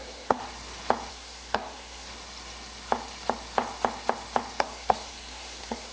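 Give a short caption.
Chef's knife chopping garlic on a plastic cutting board.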